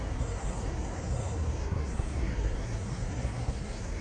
Berlin Dresdener Str, Waldemarstr. - starlings on construction cranes
100s of starlings on the cranes, from another perspective, a few steps back. also sounds from the surrounding houses, saturday early evening.